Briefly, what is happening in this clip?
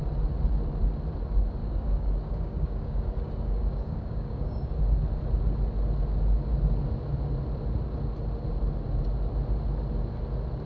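Jeep Wrangler engine running at low trail speed, heard from a camera mounted on its hood, with tyres rolling over dirt: a steady low rumble.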